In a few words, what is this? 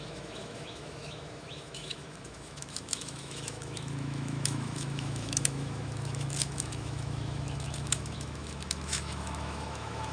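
engine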